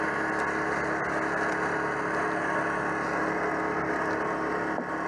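An engine running steadily at a constant pitch, with a single short click about four and a half seconds in.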